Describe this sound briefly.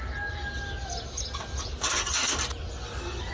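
A rooster crowing, with a handful of sharp knocks scattered through.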